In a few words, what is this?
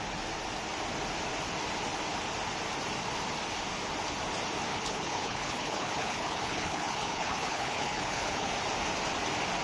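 rain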